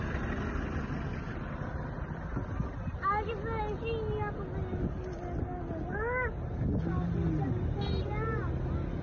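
Steady road and engine rumble of a moving car, heard from inside the car. Several short calls that rise and fall in pitch sound over it from about three seconds in.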